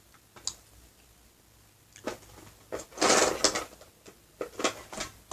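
Handling noise: a brief rustle about three seconds in, then a few light clicks and taps as small objects are picked up and moved.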